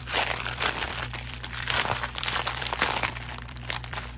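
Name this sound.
plastic bag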